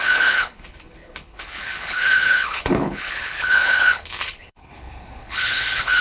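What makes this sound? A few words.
gear motor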